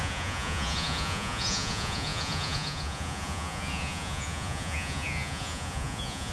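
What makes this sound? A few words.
bird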